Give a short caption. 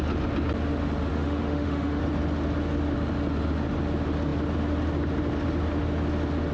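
Heavy diesel engine of earthmoving equipment running hard and steadily.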